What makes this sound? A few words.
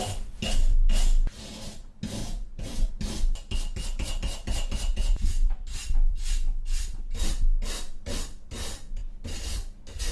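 brush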